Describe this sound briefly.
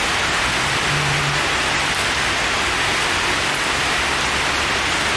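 Heavy rain falling steadily, drops splashing into the sheet of water on a paved path and onto forest leaves.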